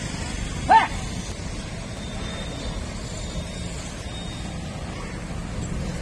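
Steady rumble of road traffic passing close by. About half a second in comes one brief, loud, pitched call, the loudest sound in the stretch.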